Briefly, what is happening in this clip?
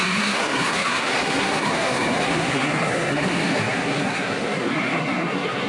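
Tomahawk cruise missile launched from the ship.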